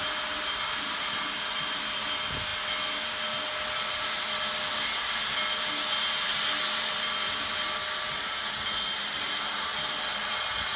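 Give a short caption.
Steam hissing from the open cylinder cocks of Union Pacific Big Boy 4014, a 4-8-8-4 articulated steam locomotive, as it moves slowly.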